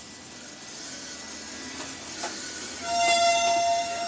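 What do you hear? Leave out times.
Sri Lanka Railways diesel multiple unit rolling slowly past close alongside on the next track: steady diesel engine drone and wheel-on-rail noise.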